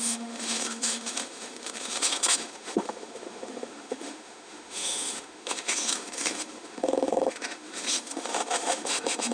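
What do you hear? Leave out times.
Close-up handling of a wet index card and a paper towel during an ink water test: irregular scrapes, rustles and light taps on the desk.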